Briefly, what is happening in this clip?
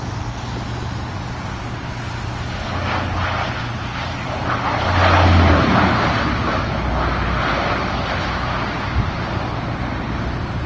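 De Havilland Dash 8-400 turboprop airliner landing.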